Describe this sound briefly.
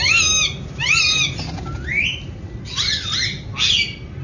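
Green parakeet squawking.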